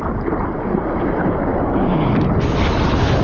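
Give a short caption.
Sea water sloshing and splashing against a bodyboard and its nose-mounted action camera as the rider paddles, with wind on the microphone.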